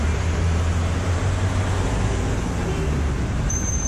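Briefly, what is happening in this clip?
Taxi driving through city traffic.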